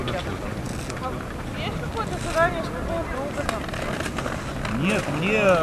Demino, Russia, Biathlon complex - Shooting routine
Here near the Demino village biathlon complex find itself at the great river of Volga. Cross-country ski fiesta in a beautiful place for everyone. The recording depicts a warm-up shooting before biathlon competition for juniors. Just listen to those early reflections of the shots in a snow situation. It is a honey!
Recorded on Zoom H5 built-in X/Y stereo microphone by hand.
8 January, 12:00